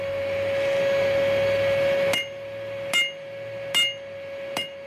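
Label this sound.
hammer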